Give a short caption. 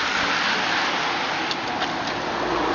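A vehicle passing close by.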